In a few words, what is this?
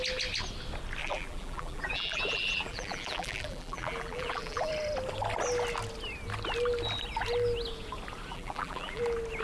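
birds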